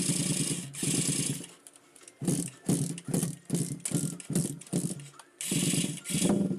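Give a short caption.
Yamaha LC135's single-cylinder four-stroke engine being cranked with the carburetor intake held closed to draw fuel up into the freshly serviced NSR 28 mm carburetor.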